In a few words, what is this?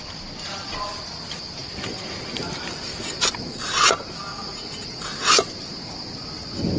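knife chopping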